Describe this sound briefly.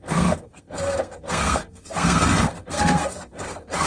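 Domestic sewing machine stitching a short boxed-corner seam in a series of short stop-start runs.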